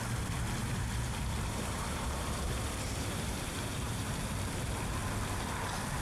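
Wind on the microphone: a steady, uneven low rumble with a broad hiss above it, and no distinct events.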